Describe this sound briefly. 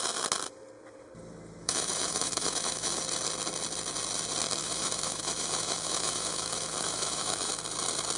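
Flux-core welding arc crackling steadily as a bead is run on mild steel exhaust pipe with a Harbor Freight Easy-Flux 125 welder.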